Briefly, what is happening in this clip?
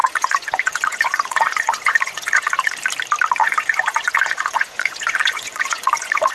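Shallow mountain stream trickling over stones and gravel: a steady run of small gurgles and drips.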